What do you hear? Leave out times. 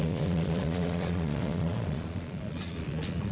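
Intercity bus in motion, heard inside the cabin: a steady low engine and road rumble.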